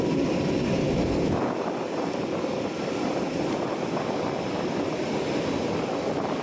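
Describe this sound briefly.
Lockheed C-130J Super Hercules turboprop engines and six-bladed propellers droning steadily as the transport flies in low on approach.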